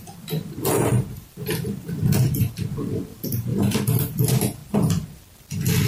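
Plastic K'nex pieces being handled and fitted together: faint, irregular clicks and rustles.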